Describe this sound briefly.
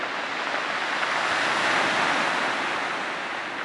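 Sea surf breaking on a stony shore.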